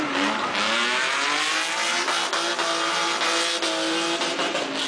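BMW E30 drifting: its engine revs rise and fall under throttle while the tyres squeal in a continuous slide.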